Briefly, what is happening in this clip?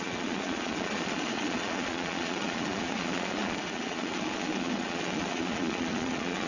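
Home-built draisine running along a metre-gauge railway track: a steady, loud running noise of the vehicle and its wheels on the rails, unchanging throughout.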